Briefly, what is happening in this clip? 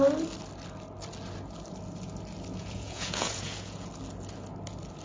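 Plastic ice cream wrapper and a disposable plastic glove crinkling as they are handled.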